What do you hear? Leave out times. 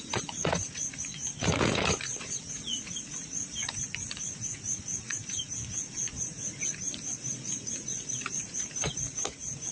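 Doves' wings flapping in short, loud bursts a dozen or so times.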